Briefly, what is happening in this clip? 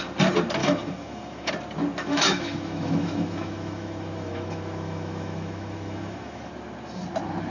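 CAT mini excavator's engine and hydraulics working steadily as its grapple handles a concrete block wall section, with a lower hum that comes and goes as the arm takes load.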